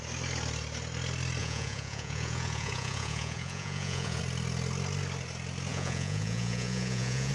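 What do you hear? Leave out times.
Diesel engine of a heavily loaded light truck revving hard under load as it climbs a muddy slope.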